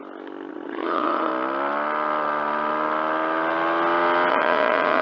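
Yamaha TMAX 500 maxiscooter's parallel-twin engine accelerating under throttle: the engine note climbs, jumps up sharply about a second in, then holds a high, nearly steady pitch that creeps slowly upward.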